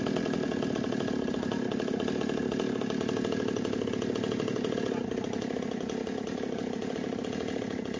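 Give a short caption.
Two-stroke chainsaw running at a steady idle.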